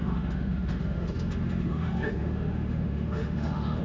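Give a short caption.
Motorcycle engine winding down as the bike slows.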